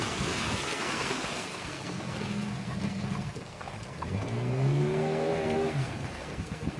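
Longboat outboard motor running, its pitch swelling up and falling back about four and a half seconds in as the throttle is worked, over the rush of river water along the hull.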